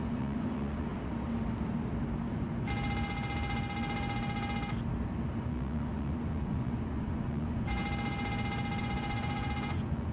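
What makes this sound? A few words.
fire bell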